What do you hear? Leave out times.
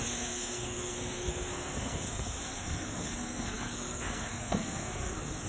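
Belanger SpinLite tunnel car wash equipment running: a steady hiss of water and foam spraying from the arches, over a low machinery hum.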